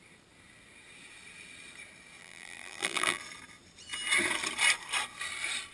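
Radio-controlled truck driving over sandy, gritty pavement toward the microphone, its tyres scraping and throwing grit in uneven bursts that start about three seconds in and grow louder.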